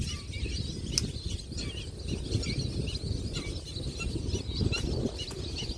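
Wind rumbling on the microphone, with small birds chirping again and again throughout.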